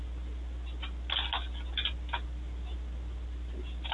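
Meffert's Ghost Xtreme twisty puzzle being rotated by hand, its layer clicking as it passes into its stop positions, of which it has only three per turn. Faint sharp clicks come in a quick cluster about one and a half seconds in, again around two seconds, and once more near the end.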